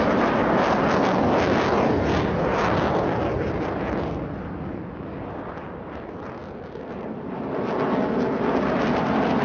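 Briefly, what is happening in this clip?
Airplanes flying low over at an air show: a loud, wide engine noise that swells and fades as each one passes.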